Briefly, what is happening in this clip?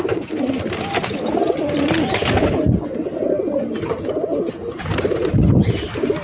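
Madrasi pigeons cooing in a loft, low wavering calls one after another.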